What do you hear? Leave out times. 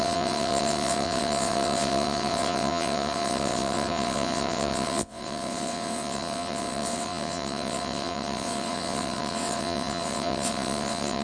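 CNC turning lathe running with its spindle and chuck turning at a steady speed: a steady mechanical hum made of several held tones, with a faint high whine above.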